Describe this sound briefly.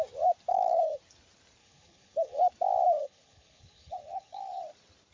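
Spotted dove (tekukur, the 'belah dada' type) cooing.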